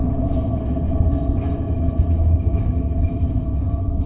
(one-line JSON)
{"title": "Valley of the Giants Treetop Walk", "description": "well you may ask, is this really a bridge?\nyes between earth and sky!", "latitude": "-34.98", "longitude": "116.89", "altitude": "183", "timezone": "GMT+1"}